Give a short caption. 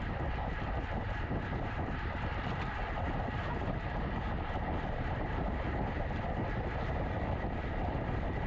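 Steady rushing wind noise on the microphone of a racing bicycle's rider-carried camera, with the bike moving at speed; it stays even, with no breaks or single loud events.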